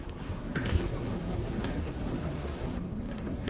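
Light metallic jingling with scattered small clicks over a steady low hum.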